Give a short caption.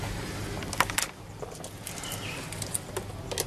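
Ignition keys of a 2010 Hyundai H-1 jangling and clicking in the steering-column lock as the key is handled and turned.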